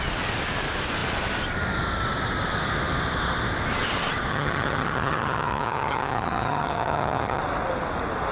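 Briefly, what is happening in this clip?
Onboard sound of a Bixler 2 RC plane in flight: steady rush of air over the airframe with the electric motor's whine held at one pitch.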